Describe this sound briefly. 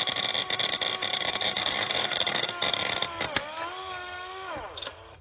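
Power drill running at low speed as a twist bit bores through a thin metal RC wheelie bar. The motor whine dips and rises in pitch as the trigger is eased.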